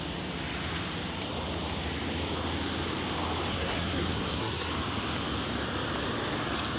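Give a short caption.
Street traffic going by on a city road, a steady rush that swells gently and eases, with wind buffeting the phone's microphone.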